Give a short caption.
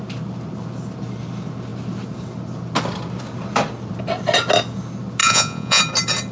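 Kitchen clatter as a skillet is handled: a few dull knocks and clunks.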